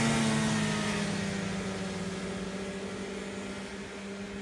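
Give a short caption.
Snowmobile engine accelerating past.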